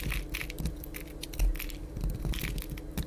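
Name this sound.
soap cutting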